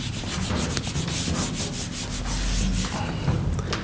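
Marker pen writing on a whiteboard: a quick run of short rubbing strokes of the felt tip across the board.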